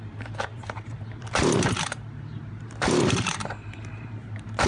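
Two-stroke engine of a gas 1/5-scale RC car pull-started three times, each pull spinning it over briefly without it catching. It does not fire because it is a little flooded from being primed with a lot of 3-in-1 oil.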